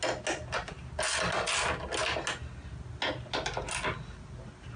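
Hand socket ratchet clicking in several short bursts with pauses between them as bolts are loosened and backed out.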